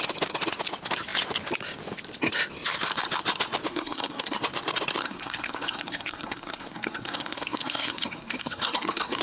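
Close-up eating sounds of a man eating fried quail with his fingers: a dense run of wet smacks and clicks from chewing and lip-smacking, with one sharper knock about two and a half seconds in.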